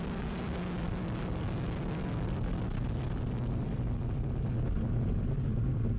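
Vega rocket's P80 solid-fuel first-stage motor at liftoff: a loud, deep, steady rumble. Its higher part fades over the last few seconds as the rocket climbs away.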